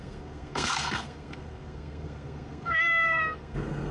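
A cat meowing once, a drawn-out call of under a second that falls slightly in pitch, about three seconds in. A brief burst of noise comes about a second in.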